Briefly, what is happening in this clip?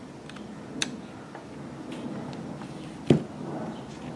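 Light handling clicks of needle-nose pliers and a metal sewing-machine bobbin being worked out of a PVC pipe.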